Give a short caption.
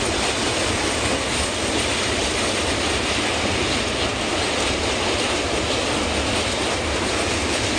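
An Indian Railways passenger train running at speed, heard from on board: steady wheel-and-rail rumble and rushing noise with a clickety-clack over the rail joints.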